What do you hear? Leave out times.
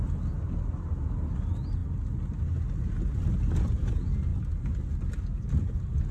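A moving car heard from inside the cabin: a steady low rumble of road and engine noise.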